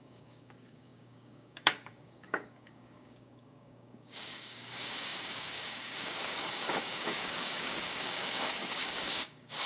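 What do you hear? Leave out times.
Can of compressed air duster sprayed through its straw nozzle to blow a small phone part dry.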